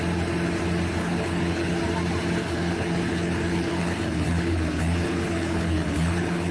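Diesel engines of tractors hitched in a chain, a Swaraj 744 FE and Mahindra 575 DI tractors, running hard under heavy load to drag a loaded sugarcane trolley stuck in mud. The engine note is steady, with a brief wavering in pitch about four and a half seconds in.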